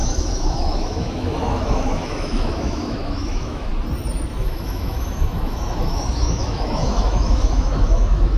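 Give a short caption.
City street ambience from a boulevard.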